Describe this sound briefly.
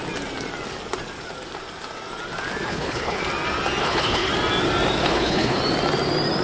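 Electric Land Rover Defender 130 driving on Maxxis Trepador tyres.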